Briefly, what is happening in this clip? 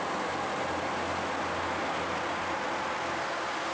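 A coupled pair of Northern Ireland Railways CAF 3000 Class diesel multiple units pulling out and running away along the track, a steady loud noise of engines and wheels with a high hiss.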